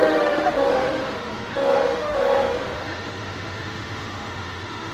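Diesel freight locomotive air horn sounding a multi-note chord: one long blast, then a shorter one, over the steady rumble of the passing train.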